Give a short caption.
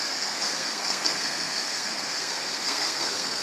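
A shallow brook rushing steadily over small rocky cascades and riffles, a constant splashing rush of water.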